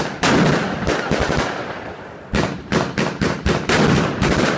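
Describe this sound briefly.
A Royal Fireworks 238-shot Mega Cakebox firing in rapid, uneven volleys of sharp launch thumps and bursting cracks.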